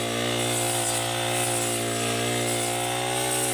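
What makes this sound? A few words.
brush cutter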